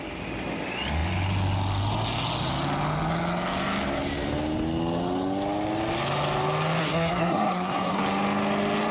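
A supercharged Corvette C7 Z06 V8 and a turbocharged Audi TT RS five-cylinder accelerating at full throttle from a rolling start. The engine note comes on hard about half a second in and climbs in pitch, drops back at a gear change around the middle, then climbs again.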